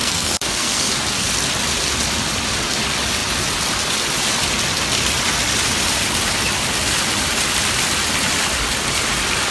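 Steady, even rushing noise of water outdoors, from the pool's splashing jets and the surf beyond, cutting out for an instant about half a second in. Near the end a gust of wind starts buffeting the microphone.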